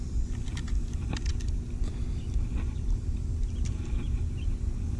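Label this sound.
background rumble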